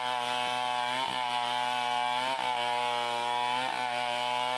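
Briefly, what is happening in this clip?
Large two-stroke chainsaw, a Stihl 070, cutting through a log under load.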